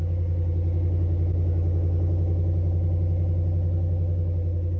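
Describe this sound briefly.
Two short car-horn chirps.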